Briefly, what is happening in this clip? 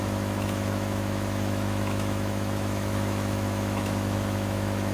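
Steady low electrical hum with a faint hiss, the background noise of the recording chain.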